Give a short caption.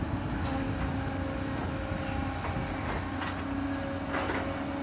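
Hitachi UH045 excavator's diesel engine running steadily under load while it digs.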